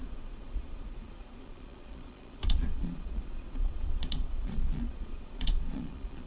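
Three sharp clicks, each with a dull low thump, about a second and a half apart, over a faint low hum.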